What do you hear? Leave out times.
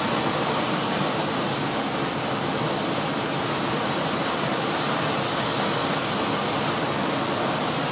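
Siklawa waterfall cascading over rock: a steady, even rush of falling water.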